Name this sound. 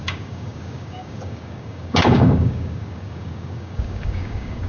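drink pouring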